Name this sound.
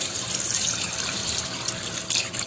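water tap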